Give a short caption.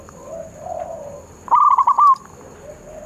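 Zebra doves (perkutut) cooing.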